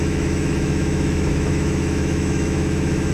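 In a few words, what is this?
train engine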